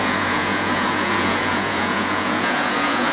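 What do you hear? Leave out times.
Dassault Rafale's twin Snecma M88 turbofans running at idle: a steady jet whine with a thin high whistle, its character shifting abruptly a few times.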